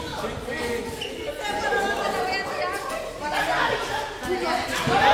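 Overlapping voices of several players and onlookers calling and chattering during a casual football game on a roofed court, growing louder near the end.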